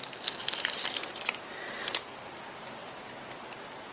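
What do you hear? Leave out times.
Plastic seasoning sachet crinkling in quick crackles as it is worked open and squeezed to empty its powdered soup base.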